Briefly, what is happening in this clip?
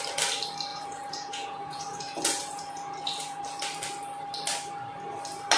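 A steel spoon stirring and scraping in a pan of spices sizzling in hot oil for a tadka.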